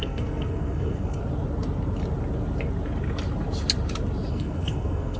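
Steady low rumble of a car interior, with faint scattered mouth clicks and lip smacks from someone tasting a fizzy soda.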